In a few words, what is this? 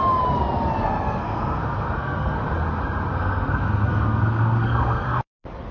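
siren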